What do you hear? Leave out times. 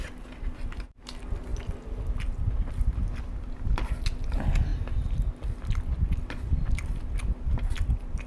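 Close-miked eating: chewing and mouth noises over masala rice and fried chicken.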